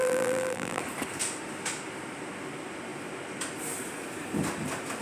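R62A subway car door chime ending on its lower tone for about half a second, then a few short knocks as the doors shut, over the steady noise of the standing train just before it pulls out.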